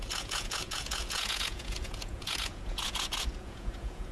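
Press cameras' shutters firing in rapid continuous bursts, several cameras at once, in a few volleys of quick clicks. They stop about three seconds in, leaving a low room hum.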